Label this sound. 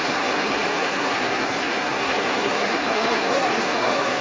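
machine hum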